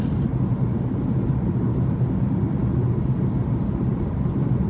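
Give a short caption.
Steady cabin roar inside a Boeing 737-800 on approach: engine and airflow noise, deep and unchanging.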